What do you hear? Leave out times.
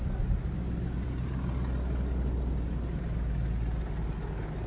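Distant diesel locomotive hauling a passenger train past, its engine a steady low rumble.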